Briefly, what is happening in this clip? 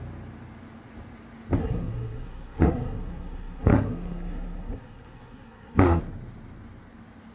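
Deaf Bonce DBSA 2508 8-inch subwoofer playing free-air, with no enclosure, pushing out deep bass hits from a bass test track.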